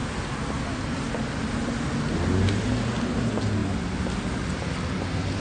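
Street traffic rumble, a steady low drone that swells slightly about two and a half seconds in.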